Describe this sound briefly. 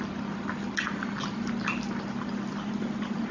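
Close-up chewing and mouth sounds of someone eating squid and rice by hand, with scattered short clicks and smacks, over a steady low hum.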